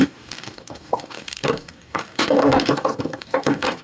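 Rummaging in a fabric tote bag and tipping it out: fabric rustling with scattered knocks and clicks of small items such as lip-balm tubes. The loudest clatter comes a little past halfway.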